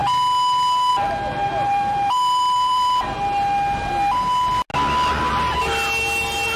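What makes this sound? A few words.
siren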